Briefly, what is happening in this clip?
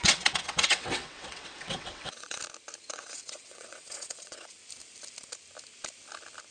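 Aluminium foil crinkling and rustling in irregular crackles as gloved hands fold and press it around a metal oil seal housing.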